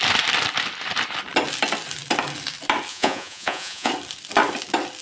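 Dry vermicelli roasting in ghee in a steel pan: a light sizzle, with a spatula scraping and stirring the strands about three times a second.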